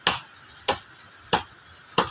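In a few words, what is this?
wood chopping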